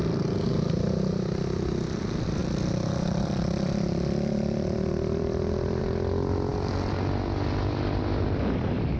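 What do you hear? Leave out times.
Mini bike's small engine running hard under racing load, its pitch climbing and dropping again and again as the throttle opens and closes through the course.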